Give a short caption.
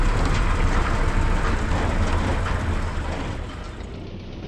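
Steady rumble and road noise of a moving vehicle.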